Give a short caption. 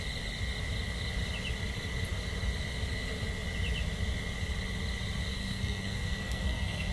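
Outdoor ambience: a steady low rumble under a constant high drone.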